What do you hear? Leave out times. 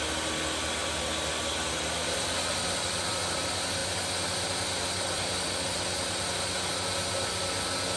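Ninja countertop blender running steadily on its puree program, its motor spinning the blades through a jar of mixed fruit juice.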